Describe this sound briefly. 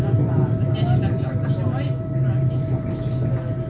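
Running noise heard from inside the passenger car of an ETR 700 Frecciarossa electric train moving at speed: a steady low rumble with scattered light clicks from the wheels on the track.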